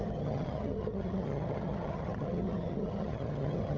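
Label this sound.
car engine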